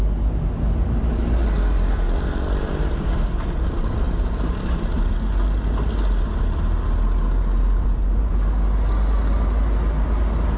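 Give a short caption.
Car driving slowly in town traffic: a steady low engine and road rumble.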